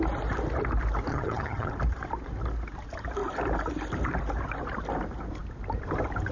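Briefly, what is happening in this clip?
Sea water sloshing and lapping against a plastic sit-on-top kayak's hull, with wind buffeting the microphone in uneven low gusts.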